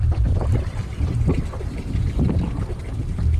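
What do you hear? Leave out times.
Strong wind buffeting the microphone, a heavy, gusting rumble, with scattered short knocks and clicks throughout.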